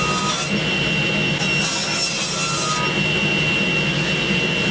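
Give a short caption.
Table saw running steadily, with several spells of the blade ripping thin strips off a cherry board.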